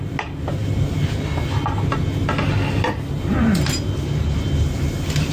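Metal kitchen utensils and plates clinking and clattering on a steel counter: a handful of sharp clicks, the loudest about two and a half seconds in, over a steady low kitchen rumble.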